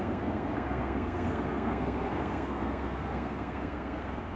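GWR Class 43 High Speed Train power car's diesel engine with wheel and rail noise as it passes close and moves away, a steady low drone that eases slightly near the end.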